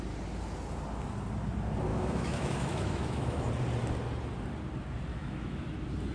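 Road traffic: a steady low engine hum, swelling as a vehicle passes close by about one and a half to three and a half seconds in.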